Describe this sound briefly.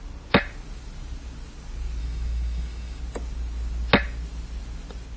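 Sharp clacks of xiangqi pieces being set down, the move sound of a board replay program.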